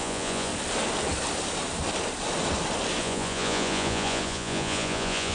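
Heavy rain and gusty wind of a severe thunderstorm: a steady hiss of downpour, with wind buffeting the microphone now and then.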